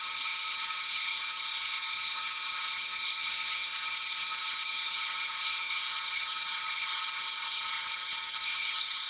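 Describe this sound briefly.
Benchtop milling machine face-milling a steel bar in a vise: a steady, high-pitched machining whine from the spinning cutter and spindle.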